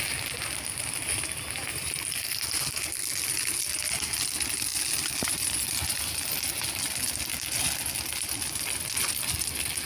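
Grass and brush fire crackling: many sharp, irregular pops over a steady high hiss.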